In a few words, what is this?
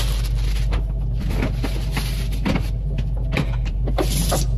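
knife chopping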